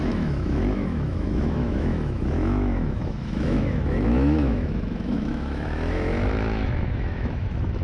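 Bajaj Pulsar NS single-cylinder motorcycle engine revving up and down several times while riding, over a heavy low rumble of wind on the microphone.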